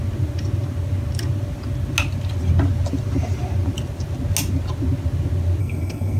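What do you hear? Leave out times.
Wire connectors being pushed onto the terminals of sealed lead-acid batteries in a plastic battery case.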